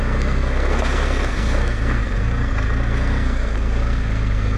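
Motorcycle engine running at a steady speed while riding, with wind and road noise on the bike-mounted camera.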